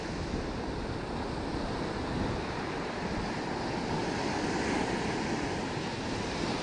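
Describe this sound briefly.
Rough surf breaking and washing up a sandy beach in a steady roar of water, with wind rumbling on the microphone.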